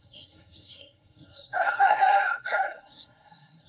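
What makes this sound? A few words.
rooster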